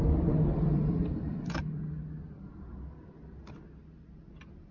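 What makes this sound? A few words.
vehicle, camera housing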